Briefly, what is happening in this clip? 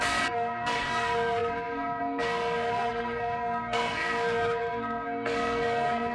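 Several large swinging church bells in a tower ringing together for a funeral, heard close up inside the belfry.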